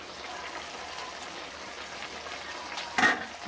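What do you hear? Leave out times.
Chicken and vegetables sizzling steadily in an enamel pot, cooking in their own juices with no water added.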